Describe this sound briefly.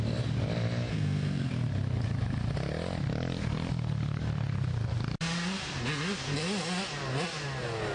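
Youth race quad (ATV) engines running hard on a dirt trail, their pitch rising and falling with the throttle as riders come through. Several quads are heard in turn.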